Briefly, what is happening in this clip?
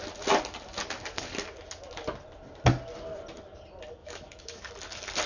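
Foil-wrapped trading card packs being handled and shuffled, wrappers crinkling and rustling.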